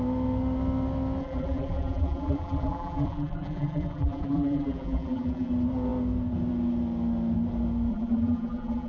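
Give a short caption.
Honda S2000's 2-litre four-cylinder race engine heard from inside the cabin, running hard at high revs.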